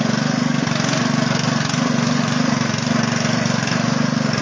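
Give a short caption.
Small engine of a motorized wheelbarrow (power barrow) running steadily as it drives along.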